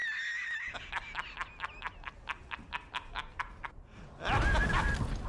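A high-pitched, artificial-sounding cackle: a wavering squeal, then a rapid, rhythmic run of sharp laughing pulses about five a second. It ends in a loud, distorted burst about four seconds in.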